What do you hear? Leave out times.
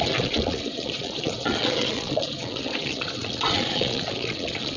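A spatula stirring rendang (beef in thick coconut milk) in a metal pan, with the steady hiss of the simmering sauce and a few light knocks of the spatula against the pan.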